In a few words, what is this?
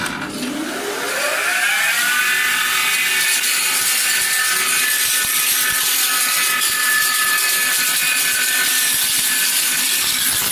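sanding machine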